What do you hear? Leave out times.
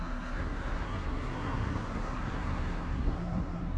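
Road traffic: vehicles drive past one after another, each swelling and fading, over a steady low hum.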